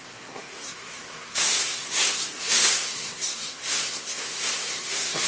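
Plastic bag crinkling and rustling, starting suddenly about a second in and going on as loud, irregular crackles.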